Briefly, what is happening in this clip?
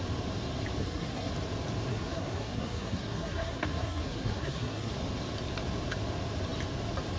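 Steady background rumble, with a few faint wet squelches and clicks from a hand kneading marinade into raw chicken wings.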